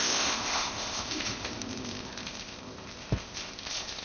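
Kittens crunching dry kibble from a metal bowl: a dense crackle, loudest at the start and fading over the first few seconds.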